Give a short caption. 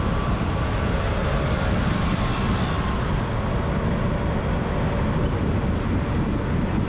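Motorbike ride noise: a steady rush of wind on the microphone and road noise, heaviest in the low end, with the engine running underneath.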